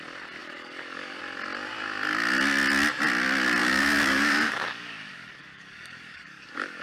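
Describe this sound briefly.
2013 KTM 250 XC-F's single-cylinder four-stroke engine revving hard and backing off as the dirt bike is ridden round the track.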